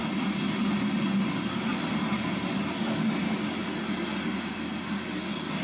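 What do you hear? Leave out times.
Coal train's cars rolling steadily past on the rails, a continuous rumble of wheels and cars without a horn, played back through a computer's speaker.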